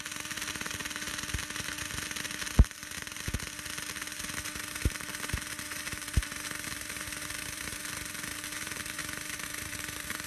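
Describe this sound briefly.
MIG/MAG welding arc laying a fillet weld on a steel T-joint with 1.2 mm wire at about 250–270 A and 21–24 V: a steady hiss with a steady hum beneath it and a few sharp pops of spatter.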